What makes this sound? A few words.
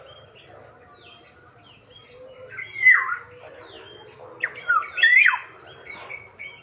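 oriole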